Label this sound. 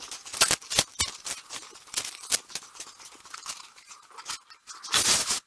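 arrows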